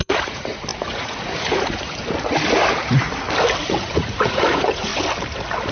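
A chocolate Labrador retriever licking and chewing raw lake trout scraps, with soft irregular wet smacks over a faint outdoor hiss. It is preceded by about a second of wind noise that cuts off abruptly.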